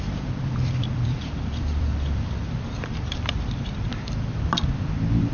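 A hand trowel digging and stirring loose potting soil in a pot: soft scratching and rustling with scattered small ticks, and one sharp click late on.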